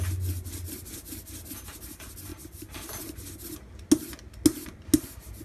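Small rubber hand brayer rolling tacky blue printing ink back and forth over a plexiglass plate: a steady fine crackling rub as the roller spreads the ink thin. Three sharp clacks about half a second apart sound around the middle.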